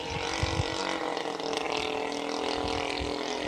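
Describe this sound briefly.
Radio-controlled P-47 model airplane flying overhead.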